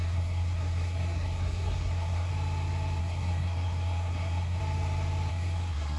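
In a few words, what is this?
subwoofer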